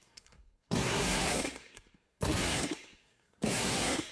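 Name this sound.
air hammer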